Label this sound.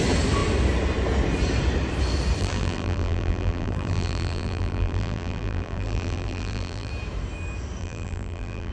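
freight train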